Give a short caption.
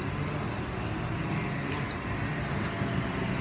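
Four-car Sydney Trains OSCAR (H set) electric train running into the platform, a steady rumble that grows as it nears.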